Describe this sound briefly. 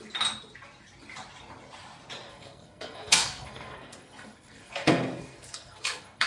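Glass soft-drink bottles clinking and the metal lever of a hand-operated bottling machine clanking, in irregular sharp knocks, some ringing briefly.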